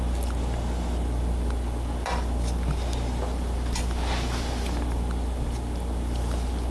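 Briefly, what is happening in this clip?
A metal serving spoon scooping ground beef and green beans out of a stainless-steel skillet onto a plate.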